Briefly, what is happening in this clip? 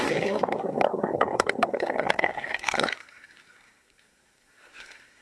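Sea water sloshing and gurgling around a camera at the waterline as it dips under and out of small waves over pebbles.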